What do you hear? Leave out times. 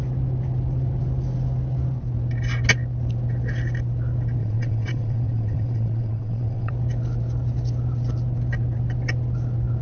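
Steady low hum with scattered faint clicks and light metallic taps of small parts of an Ingraham mantel clock movement being handled and fitted during reassembly.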